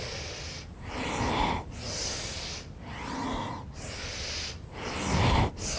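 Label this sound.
breathing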